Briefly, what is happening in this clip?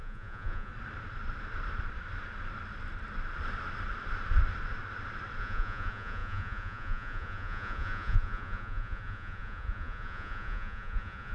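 Wind buffeting the microphone of a helmet camera on a downhill ski run, with the skis hissing and scraping over packed snow. The hiss grows and fades with the skier's turns.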